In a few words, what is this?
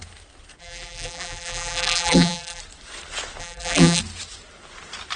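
axe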